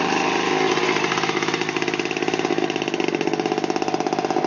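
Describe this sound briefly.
DKW NZ 350's air-cooled single-cylinder two-stroke engine running steadily as the motorcycle is ridden slowly.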